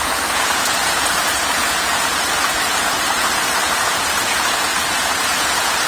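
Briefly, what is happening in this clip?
Steady rain falling: an even hiss of many small drops that keeps the same level throughout.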